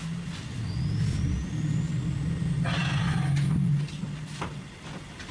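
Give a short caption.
A man's voice talking off-camera, muffled and indistinct, in two stretches.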